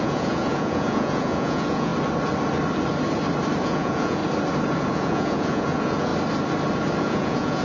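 Pet-food extruder running steadily, a loud, unbroken mechanical din with a faint steady hum under it.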